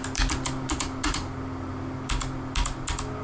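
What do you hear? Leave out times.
Typing on a HAVIT HV-KB395L low-profile mechanical keyboard with Kailh PG1350 blue clicky switches.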